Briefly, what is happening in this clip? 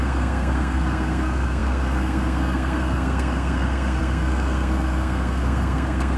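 Steady, unchanging drone of idling vehicle engines mixed with road traffic noise: a deep constant rumble with several held tones above it.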